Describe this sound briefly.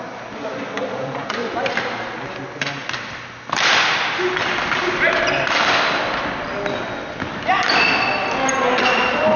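Ball hockey play on a gym's wooden floor: frequent sharp clacks and knocks of sticks hitting the ball and floor, with short high squeaks and players calling out, all echoing in the hall.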